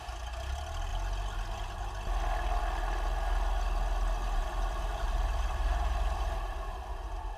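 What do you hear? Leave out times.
Single-engine Cessna floatplane's piston engine running at low power with the propeller turning as the plane taxis on the water.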